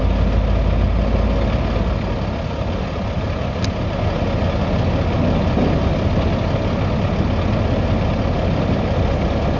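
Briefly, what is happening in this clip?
Heavy diesel engine idling steadily.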